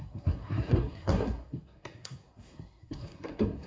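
Latches on a hard plastic rifle case snapping open, a series of sharp clicks and knocks about every half second, as the case is unlatched and its lid lifted.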